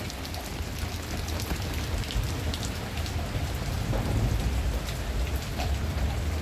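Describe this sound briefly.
Steady rain falling on garden plants and ground, with individual drops ticking through the hiss.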